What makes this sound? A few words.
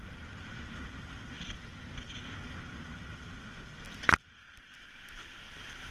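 sailboat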